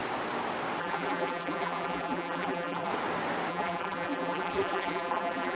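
Steady room noise: an even hiss with a faint low hum underneath, unchanging throughout.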